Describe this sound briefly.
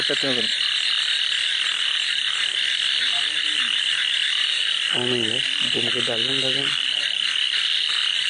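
Frogs calling: a steady high-pitched chorus throughout.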